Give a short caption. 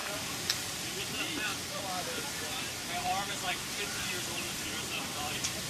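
Indistinct voices and chatter from players and spectators around a baseball field, over a steady hiss of outdoor noise.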